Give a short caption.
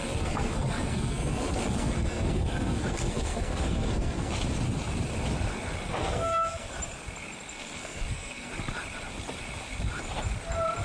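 Mountain bike ridden along a bumpy dirt singletrack.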